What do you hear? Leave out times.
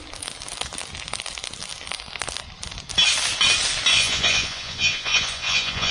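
Metal spoon scraping and clinking against an iron martabak pan as fried rice is stirred and tossed, a dense run of quick scrapes and taps.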